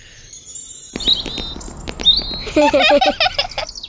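High chirps and twitters like birdsong, over a run of light clicks, rising to a louder warbling flurry near the end.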